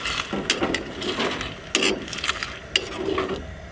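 Metal spatula scraping and clicking against a frying pan while tortilla chips are stirred in sauce: a series of irregular sharp clicks.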